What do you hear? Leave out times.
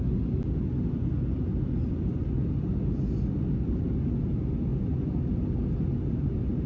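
Steady low rumble in the cabin of an Airbus A320-200 in flight: engine and airflow noise heard from a window seat over the wing.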